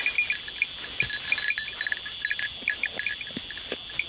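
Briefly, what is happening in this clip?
A small metal bell clinking in quick, irregular jangles as the sheep graze and move their heads, over a steady faint high-pitched drone.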